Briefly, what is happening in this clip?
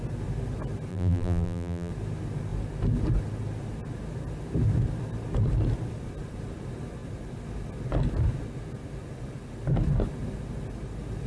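Car in motion, heard from inside the cabin.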